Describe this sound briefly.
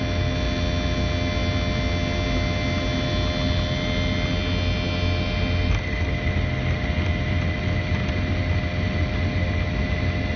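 Boeing 717's rear-mounted Rolls-Royce BR715 turbofan at takeoff power, heard inside the cabin right beside the engine: a loud, steady jet roar with a heavy low rumble and several high whining tones through the takeoff roll and climb-out.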